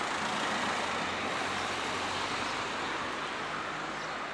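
Steady road traffic noise: an even rushing hiss with a low hum underneath, easing off slightly toward the end.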